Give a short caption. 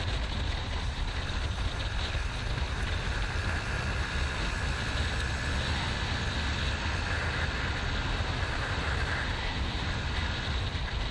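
Underbone motorcycle riding at road speed: steady rush of wind on the camera microphone with the engine running underneath.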